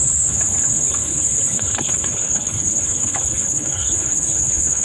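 Insects trilling steadily at a high pitch, with a second, higher trill joining about half a second in. There are a few faint clicks.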